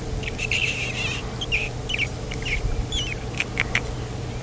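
Ruffed grouse giving a rapid series of short, high squeaky chirps, some sliding up or down in pitch, over a faint steady hum.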